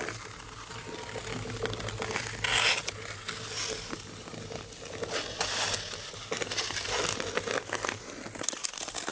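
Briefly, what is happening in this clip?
Ice skate blades scraping and cutting across the clear black ice of a frozen lake, in irregular rasping strokes with crackles, over a steady low hum.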